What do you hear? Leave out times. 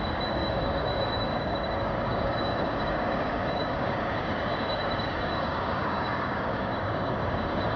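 Jet airliner taking off.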